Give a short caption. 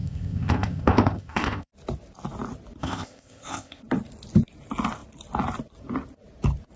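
Mouth sounds of someone eating a soft, creamy food: wet biting, lip smacks and chewing.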